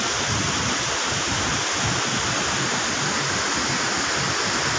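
Steady rushing of a nearby waterfall and stream, an even hiss that does not change.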